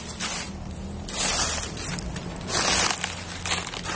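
Footsteps crunching through dry leaf litter and dead banana leaves, with two louder crunches about a second and a half apart.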